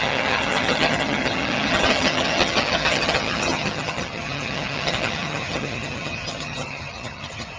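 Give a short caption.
Class 37 and Class 20 diesel locomotives (English Electric V12 and V8 engines) hauling a flask train past.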